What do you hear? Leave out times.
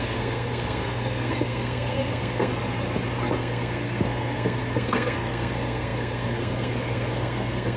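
Onion and ginger-garlic paste with spices frying in ghee in a stainless steel saucepan, a steady sizzle, while a wooden spatula stirs and now and then knocks lightly against the pan. A steady low hum runs underneath.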